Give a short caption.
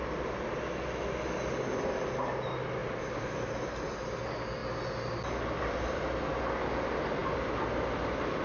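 Heavy diesel construction machinery running at a distance.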